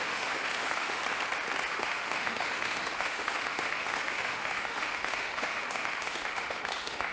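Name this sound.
audience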